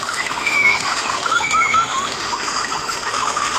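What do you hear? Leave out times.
Birds chirping in short calls, joined for two long spells by trickling, running water that starts and stops abruptly.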